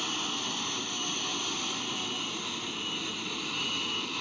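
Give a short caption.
Steady, high-pitched whirring of a small camera drone's propellers and motors, held level while hovering, with no breaks.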